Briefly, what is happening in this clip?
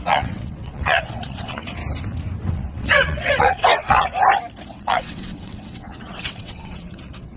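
A bulldog barking at a garbage truck beyond the fence.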